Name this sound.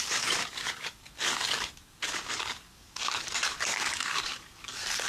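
dried husks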